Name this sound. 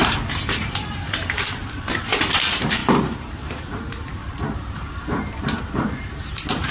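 packaging wrap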